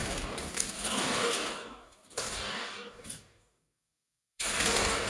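Scuffling and rattling in a metal wire budgie cage as a hand reaches in to grab the budgerigars. The sound cuts out completely for about a second past the middle.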